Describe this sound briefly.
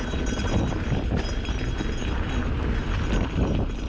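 Wind rushing over the microphone and a gravel bike's tyres rolling down a dirt singletrack, with frequent small rattles and knocks from the bike over bumps.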